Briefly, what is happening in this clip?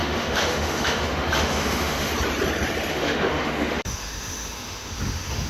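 Construction-site machinery noise.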